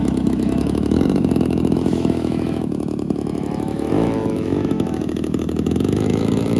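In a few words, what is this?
RC plane engine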